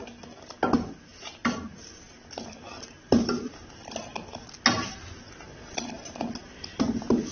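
A ladle knocking and scraping against a stainless steel pot while stirring boiling kada (herbal tea), lifting the liquid and pouring it back. The knocks are irregular, roughly one a second.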